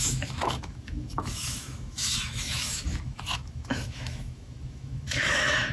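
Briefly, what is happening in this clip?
Paper and cardboard rustling and rubbing as an album's photobook and inclusions are handled.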